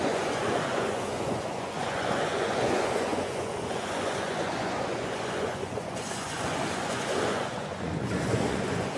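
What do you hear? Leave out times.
Small waves breaking and washing up the beach.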